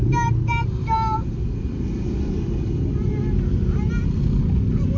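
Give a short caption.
Steady low road and engine rumble inside a moving car's cabin.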